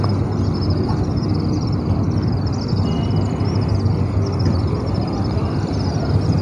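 Steady low background noise with a faint high chirping repeated several times a second, from a bird or insect, while cotton cloth is handled and turned right side out.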